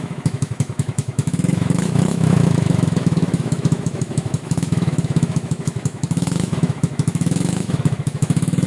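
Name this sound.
motorcycle engine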